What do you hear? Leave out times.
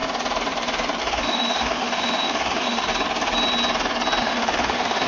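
Tafe Gajraj 5900 DI tractor's diesel engine running steadily.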